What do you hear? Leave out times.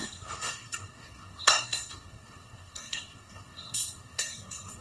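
Metal spoon and fork clinking and scraping against a bowl of rice while eating: a scatter of light clinks.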